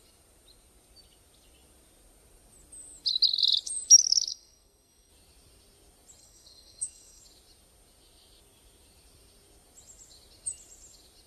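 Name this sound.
bird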